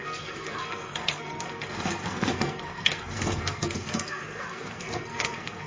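Kitchen tap running in a thin stream onto a stainless-steel sink drainboard while a green Congo parrot bathes under it, with irregular splashes and drips pattering on the steel as the bird shakes and flaps its wet feathers.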